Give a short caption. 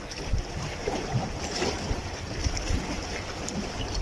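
Sea water washing steadily against shoreline rocks, with a few small splashes and knocks.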